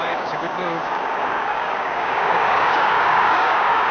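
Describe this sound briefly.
Large football stadium crowd roaring, the noise rising and falling in waves, with a few louder individual shouts.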